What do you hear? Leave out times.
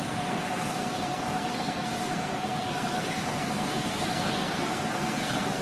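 Railway station platform ambience: a steady rumbling hum with a constant whining tone over it, typical of a standing electric train, and faint distant voices.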